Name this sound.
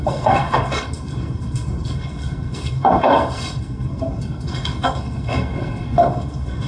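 dog bowl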